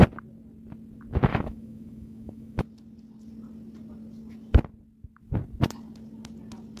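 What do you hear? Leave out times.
A steady low hum with a scattering of irregular sharp clicks and knocks over it.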